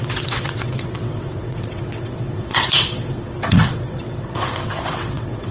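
Food and containers handled on a table: light rustling, two sharp clicks about two and a half seconds in, then a dull thump as something is set down, over a low steady hum.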